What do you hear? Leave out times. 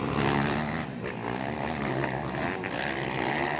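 Several motocross bike engines racing round a dirt track, revving up and down in overlapping waves as the riders work the throttle and shift.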